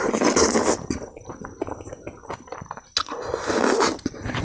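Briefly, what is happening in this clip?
Close-up eating sounds: a person chewing mouthfuls of rice with dal and a wild mushroom and chayote fry, in irregular bursts, with a few sharp clicks.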